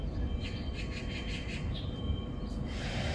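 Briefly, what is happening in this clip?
Electric order picker working its fork lift: a steady low motor hum.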